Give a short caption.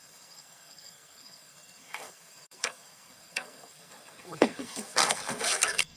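Insects chirping steadily in high, thin tones, with scattered sharp clicks.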